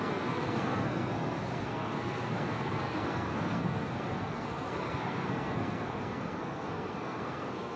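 Embraer 190 airliner's twin GE CF34 turbofans at takeoff power during the takeoff roll: a steady, broad jet rumble that eases slightly over the last few seconds.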